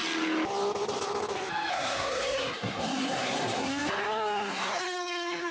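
A quick run of different racing car engines spliced one after another, each cut changing the note abruptly about every second. Around one and a half seconds in, one engine's pitch falls steeply as it slows, then rises again as it accelerates, and a last engine note sinks slowly.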